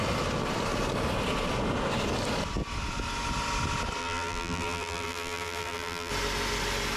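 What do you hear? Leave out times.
A 2008 Toyota Camry CE's four-cylinder engine idling steadily, heard from beneath the front of the car.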